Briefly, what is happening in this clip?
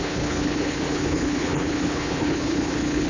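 Gas-engine pressure washer running, its engine humming steadily under the hiss of the water jet as it blasts the boat's fiberglass hull and outdrive.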